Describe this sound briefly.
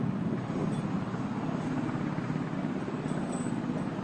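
A steady low mechanical rumble that runs evenly without distinct knocks or strokes.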